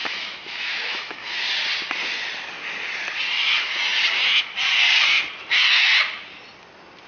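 A bird giving a run of harsh, rasping squawks, one after another, the loudest pair near the end before it falls quiet.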